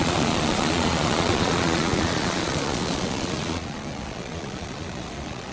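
White water of the Kaituna River rushing over rapids, a steady noise. About four seconds in it drops a little in level and sounds duller.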